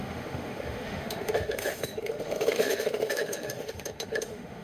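Domestic sewing machine stitching fabric, its needle and handwheel running with a rapid clicking clatter. It picks up about one and a half seconds in and eases off near the end.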